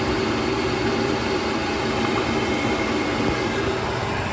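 Worcester Greenstar 28 Junior combi boiler running at full rate on hot water just after being refilled, with air still clearing from the system: a steady hum over an even hiss.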